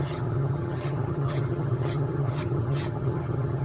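Small paintbrush laying white acrylic onto a stretched canvas, short soft scratchy strokes about twice a second, over a steady low electrical hum.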